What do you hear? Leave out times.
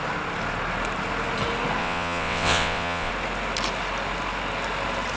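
Snow shovels scraping and knocking in deep snow now and then.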